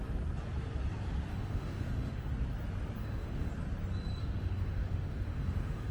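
Steady street traffic noise with faint voices mixed in.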